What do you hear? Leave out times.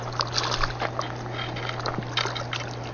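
Small waves lapping and splashing against the bank at the water's edge, with scattered light clicks, over a steady low hum.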